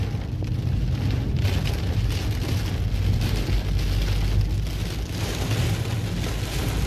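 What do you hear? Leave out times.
Torrential rain drumming hard and steadily on a car's roof and windshield, heard from inside the moving car, over a steady low rumble of the car and its tyres on the flooded road.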